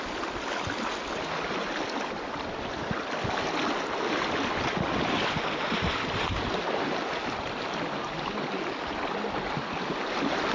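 Fast, shallow river water rushing over rocks: a steady rush of moving water.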